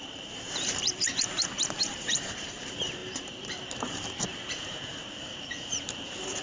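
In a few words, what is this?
bird chicks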